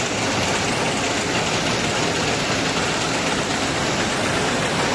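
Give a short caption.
Many weaving looms running together on a tarpaulin-fabric mill floor.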